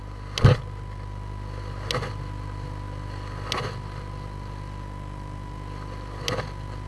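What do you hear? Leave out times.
Great tit defending her eggs in a nest box with wing-beats and bill-snapping: about eight sharp knocks at uneven intervals.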